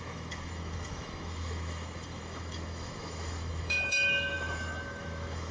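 Petter-Westerbeke marine diesel idling in neutral, a steady low throb. About three and a half seconds in, a bell is struck once and rings clearly for about a second and a half.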